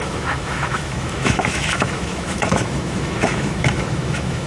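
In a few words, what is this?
stones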